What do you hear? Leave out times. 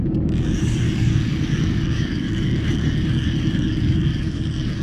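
A boat motor runs with a steady hum while a fishing reel is cranked in spells, stopping and starting, as a hooked paddlefish is played.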